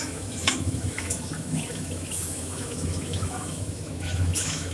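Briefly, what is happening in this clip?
Kitchen work sounds: scattered clinks and knocks of metal bowls and utensils over a steady low hum.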